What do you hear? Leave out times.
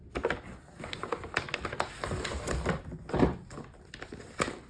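Paper shopping bag rustling and crinkling as it is handled, with scattered light clicks and knocks.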